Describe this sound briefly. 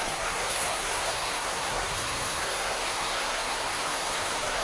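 Steady rainfall, an even hiss throughout.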